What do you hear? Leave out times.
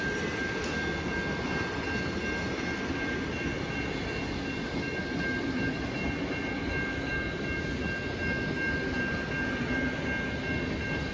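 Heritage train's carriages rolling past a level crossing, wheels rumbling and clacking over the rails and growing louder.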